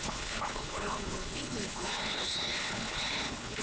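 A quiet, wavering, rattling hum from a voice performer: the changeling's chest-rattle purr, the sound it makes at a smell it loves.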